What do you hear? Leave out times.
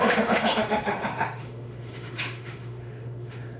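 Wobble Wag Giggle Ball's noisemaker giggling as the ball rolls.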